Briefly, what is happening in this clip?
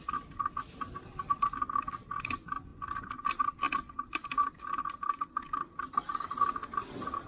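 Bicycle freewheel ratcheting, a dense rapid clicking, with mechanical rattling from the bike, over a steady whine.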